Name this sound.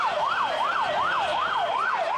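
siren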